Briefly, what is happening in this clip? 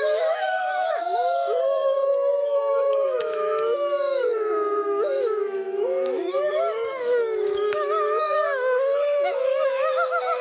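A pack of gray wolves howling together in chorus: several long howls overlap, rising and falling in pitch, with higher, wavering voices above the lower held howls.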